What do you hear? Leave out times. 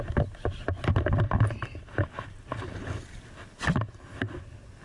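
Sudden loud commotion of a hooked largemouth bass being fought and swung aboard on a punching jig.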